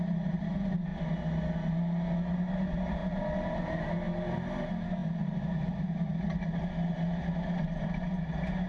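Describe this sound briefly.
LS3 V8 in a 1987 Chevrolet Camaro Z28 race car running hard at racing speed, heard from inside the cabin.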